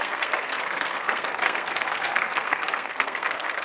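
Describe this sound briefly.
Audience applauding steadily.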